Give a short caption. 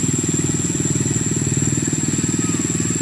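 Outdoor ambience: a steady low rumble and a continuous high-pitched tone.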